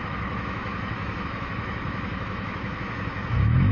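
Motorcycle engine idling with a steady low rumble, then briefly revved, its pitch rising, about three and a half seconds in.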